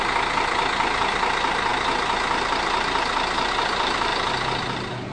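Mercedes-Benz double-decker bus idling while parked: a steady mechanical noise with a high whine. About four and a half seconds in, the sound drops to a quieter, lower steady hum.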